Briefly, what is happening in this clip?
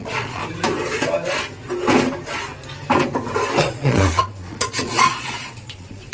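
Metal spoon stirring paneer gravy in an aluminium pot, scraping and clinking against the pot's sides and bottom in irregular strokes.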